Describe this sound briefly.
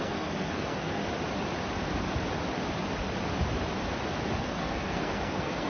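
A small waterfall: water pouring and splashing steadily over rocks.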